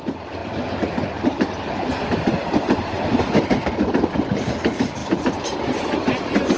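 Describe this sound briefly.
Passenger coaches of the Dolonchapa Express running past close by at speed, their wheels clacking over the rail joints in a rapid, uneven rhythm over a steady rumble.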